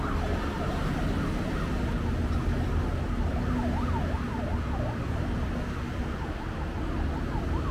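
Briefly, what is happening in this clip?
Heavy road traffic rumbling.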